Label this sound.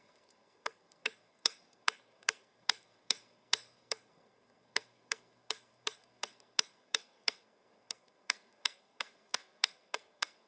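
hammer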